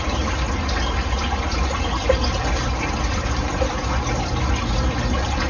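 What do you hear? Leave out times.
Steady rain falling on a garden, with scattered drips and a low rumble underneath.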